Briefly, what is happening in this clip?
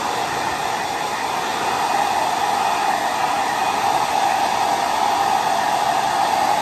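Handheld electric hair dryer blowing steadily, its loudness and tone shifting a little as it is moved about.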